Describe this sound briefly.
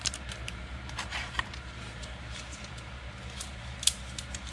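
Handling noises of trading cards and plastic card holders: scattered light clicks, scrapes and rustles, busiest in a few short flurries, over a steady low hum.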